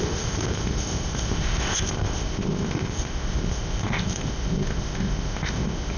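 Domestic cat purring close to the microphone while it grooms, with soft licking clicks scattered through and one sharper click about one and a half seconds in.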